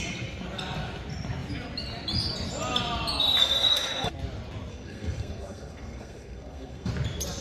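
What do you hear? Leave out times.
Volleyball game sounds echoing in a large gymnasium: players' shouts and calls, with the ball being struck and bouncing on the hardwood floor.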